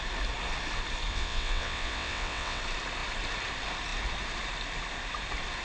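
Steady rush of moving river water, with an uneven low rumble underneath.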